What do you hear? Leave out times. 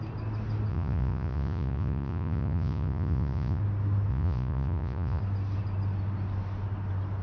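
Steady low drone of distant road traffic.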